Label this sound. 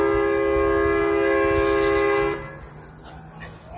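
vehicle horn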